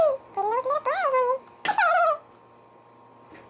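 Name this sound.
child laughter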